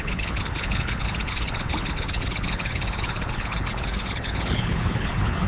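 A faint, rapid high-pitched trill of many quick ticks from a calling animal, stopping about four and a half seconds in, over a low steady rumble.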